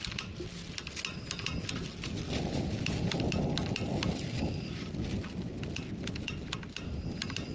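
A lighter clicking again and again, irregular sharp clicks about two or three a second, as it tries to light a propane camping stove burner. Wind rumbles on the microphone and swells in the middle.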